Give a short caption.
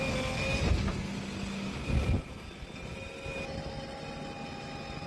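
JCB 3DX backhoe loader's diesel engine running under load while the backhoe arm digs.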